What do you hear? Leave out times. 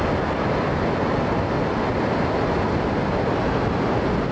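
Pacific Ocean surf breaking on the beach and around offshore rocks: a steady, even roar of waves.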